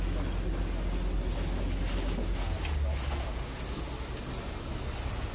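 Water bus (vaporetto) under way: a steady low engine rumble with water rushing past the hull, and wind buffeting the microphone in gusts.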